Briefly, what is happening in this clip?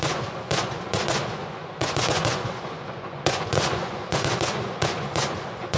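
Maltese daytime fireworks barrage (kaxxa tal-ħruġ) going off.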